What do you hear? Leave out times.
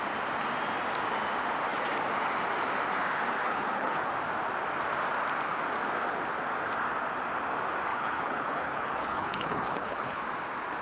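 Steady traffic noise from a busy multi-lane highway: the tyres and engines of cars and diesel tractor-trailers passing below blend into one even noise, with no single vehicle standing out.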